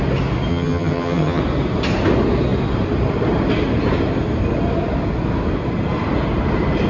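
New York City subway train pulling out and rolling away into the tunnel: a steady rumble with a few clacks from the wheels over the rail joints.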